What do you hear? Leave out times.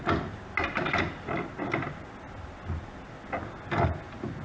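Channel-lock pliers and a threaded retaining collar knocking and clicking against the spindle of a Rockwell Beaver 3400 wood lathe as the collar is snugged up by hand: a string of irregular metal clicks and clanks.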